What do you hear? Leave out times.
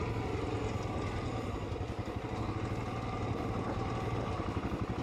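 Royal Enfield Classic 500's single-cylinder engine running steadily at low speed on a muddy dirt track, its firing pulses even and close together, with a few short clicks along the way.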